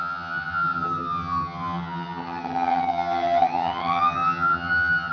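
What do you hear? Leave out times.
Emergency vehicle siren in wail mode: a pitch that rises quickly.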